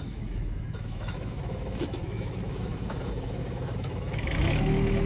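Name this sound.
boat engine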